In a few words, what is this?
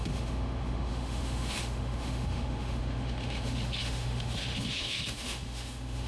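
paper rustling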